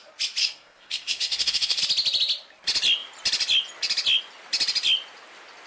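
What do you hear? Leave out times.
Recorded songbird calls used for masteran tutoring.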